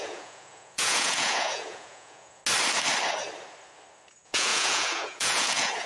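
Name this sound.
pistol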